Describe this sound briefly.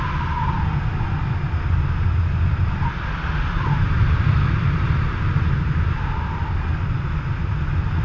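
Wind rushing over the camera microphone of a paraglider in flight.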